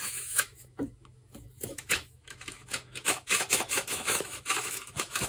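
Adhesive tape being peeled off the end of 120 roll film with scattered crackles. About halfway in, it gives way to the plastic developing-tank reel's halves being twisted back and forth, ratcheting in quick runs of clicks as the film is wound onto the spiral.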